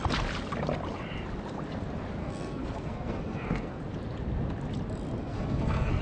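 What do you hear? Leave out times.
Wind rumbling on the microphone, with choppy sea water splashing against a kayak's hull.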